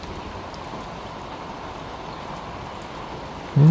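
Steady rain falling, an even hiss of drops on the ground and surfaces. Near the end, a brief voiced sound cuts in once.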